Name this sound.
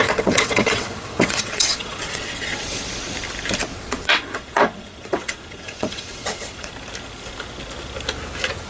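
nut driver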